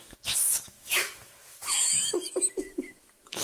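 Men laughing in several short, breathy bursts.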